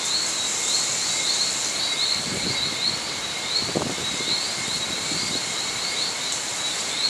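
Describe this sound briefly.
Evening chorus of insects: steady high chirring at several pitches, one of them a fast, pulsing trill. A few soft, low thuds come through now and then.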